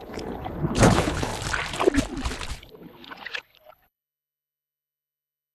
Disgusting Gush
A freaky gush effect with reversed water samples. Mainly a test sample.
Note: has markers that say barnacle vomit - not its intention (but can be used as that if you want), as I was sound modding Half Life's barnacle with this sound.
plop, inhuman, bloody, splat, gore, weird, gusher, wet, gushing, soggy